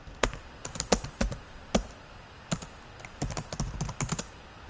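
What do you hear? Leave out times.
Typing on a computer keyboard.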